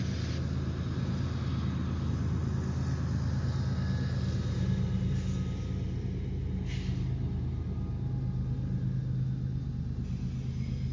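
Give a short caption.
CSX freight train passing close. The lead diesel locomotive's engine gives a steady low drone.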